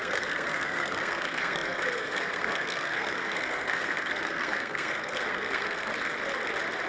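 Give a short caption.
Sustained applause from a large standing audience in a full legislative chamber, greeting an arriving dignitary; it holds steady throughout, with faint voices under it.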